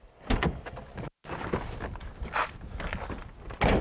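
A car door, on a Volkswagen Beetle, being worked. There is a sharp double click about half a second in, then a heavy thud of the door shutting just before the end, the loudest sound.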